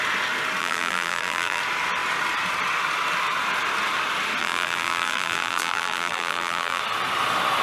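Model trains running on a layout: a steady whirring hiss of small electric motors and wheels on track, growing a little louder near the end.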